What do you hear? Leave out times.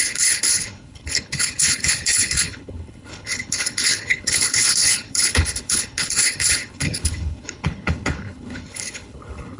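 Clicking and rattling of a 3D-printed plastic motor plate being forced down over the threaded steel rods of a homemade variable capacitor.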